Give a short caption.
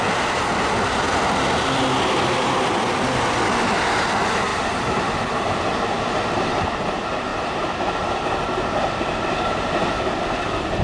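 JR East E531-series electric train passing at speed, wheels clattering and a steady whine over a hiss.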